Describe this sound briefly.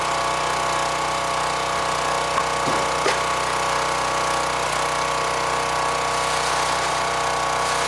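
Small engine of a hydraulic log splitter running steadily while the ram pushes ash through a 4-way wedge, with several sharp cracks and snaps as the wood splits apart.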